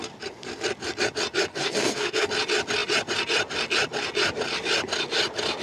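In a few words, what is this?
bow saw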